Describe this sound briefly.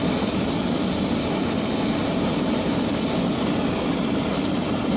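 Snow Peak GigaPower Stove Auto canister stove.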